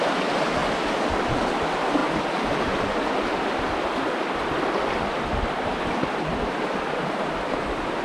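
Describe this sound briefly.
The River Wye rushing over rocks, a steady, even rush of flowing water.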